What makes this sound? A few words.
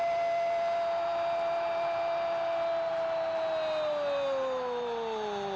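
commentator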